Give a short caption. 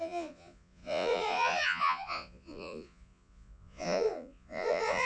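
People laughing, in three bursts of voice with pitch that swoops up and down.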